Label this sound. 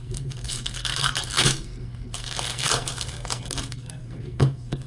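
card pack wrapper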